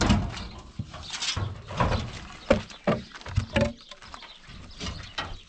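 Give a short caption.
Steady high chirping from wildlife.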